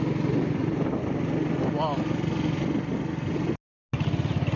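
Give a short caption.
A small motorcycle engine running steadily under way, a close, even throbbing drone heard from on the bike.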